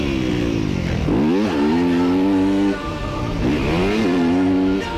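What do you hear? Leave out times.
Yamaha YZ250F's four-stroke single-cylinder engine ridden hard, revving up and falling off again and again as the throttle is opened and shut.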